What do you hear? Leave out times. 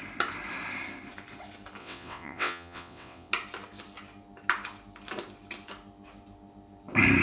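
Kitchen utensil clicking and scraping against containers and a stainless steel tray as dollops of soft white topping are spooned onto kebab meat.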